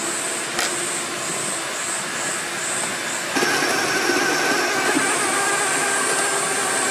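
Insects buzzing in regular pulses, about two to three a second, with a single click about half a second in. About halfway through, the pulsing gives way to a steady whine with several fixed tones, typical of the Axial SCX6 RC crawler's electric motor and gears as it creeps over rock.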